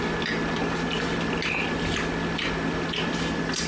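Close-miked chewing and lip-smacking, irregular small wet mouth clicks about two or three a second.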